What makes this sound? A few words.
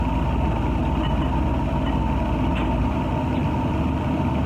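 hum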